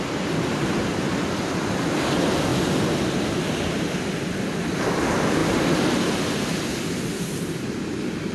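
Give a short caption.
Ocean surf breaking and washing up a sandy beach.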